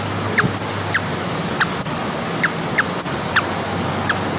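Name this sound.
northern cardinal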